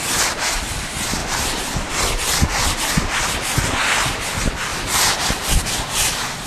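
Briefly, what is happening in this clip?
Blackboard duster rubbed back and forth over a chalkboard, wiping off chalk writing in a quick series of scrubbing strokes.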